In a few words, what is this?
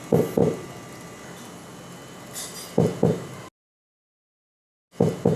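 knock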